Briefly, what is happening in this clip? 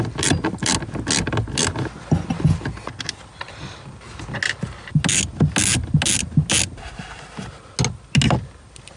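Screwdriver working the screws out of the blower motor cover under a Ford Fiesta Mk6 ST's dashboard: runs of quick clicking with pauses between them, and a few louder single clicks later on.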